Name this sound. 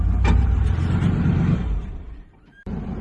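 vehicle engine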